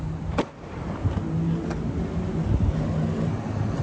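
Skateboard on stone paving: one sharp clack about half a second in, then the low rumble of the wheels rolling that swells and fades.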